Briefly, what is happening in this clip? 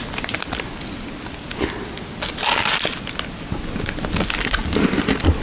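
Snack wrapper crinkling as it is handled.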